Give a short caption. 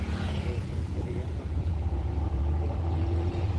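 Engine of a moving vehicle running steadily, heard from a passenger seat in an open-sided vehicle, with street traffic passing.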